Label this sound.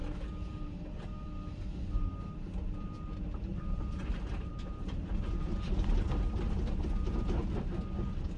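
excavator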